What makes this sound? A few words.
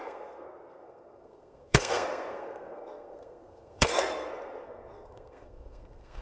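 pistol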